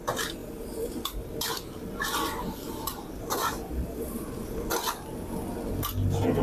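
Metal ladle and metal spatula scraping and clinking against a steel wok as fried rice is stirred and tossed, in irregular knocks roughly every half second to second, over a steady low hum.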